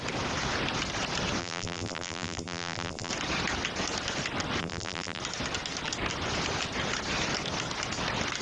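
Someone typing on a computer keyboard: faint, quick, uneven key clicks.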